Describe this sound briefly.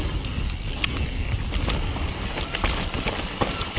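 Nukeproof Mega 290 downhill mountain bike ridden fast over rough trail: continuous tyre rumble and wind buffeting the helmet camera's microphone, with frequent rattles and knocks from the bike over the bumps.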